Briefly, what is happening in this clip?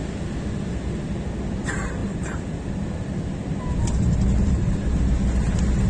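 Airliner cabin noise during landing.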